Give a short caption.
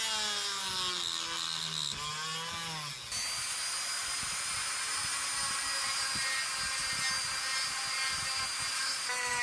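Handheld rotary tool whining as its bit carves out the window of a white oak saxophone mouthpiece. Its pitch repeatedly sags and recovers as the bit bites into the wood and frees up.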